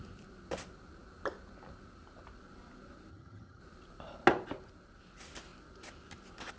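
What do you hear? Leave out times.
A person eating cup instant noodles close to the microphone: wet slurping, chewing and mouth clicks.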